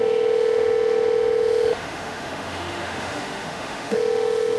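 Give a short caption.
Telephone ringback tone heard through a phone.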